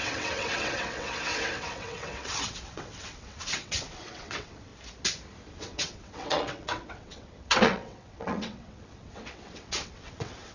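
Dewalt 876 bandsaw being handled during a blade change: at first a steady rubbing as a wheel is turned by hand, then scattered clicks and knocks as the wheel covers are closed and fastened. The loudest knocks come about seven and a half seconds in and shortly before the end.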